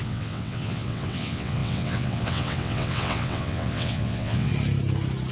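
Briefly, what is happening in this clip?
Low, steady rumble of wind on the microphone.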